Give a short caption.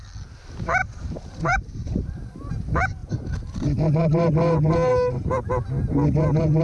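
Canada goose honks and clucks: single spaced calls for most of the time.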